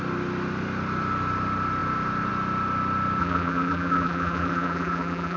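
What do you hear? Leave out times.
Pressure-washing rig running steadily while a rotary surface cleaner with vacuum recovery is pushed over concrete: engine and pump drone with a steady high whine.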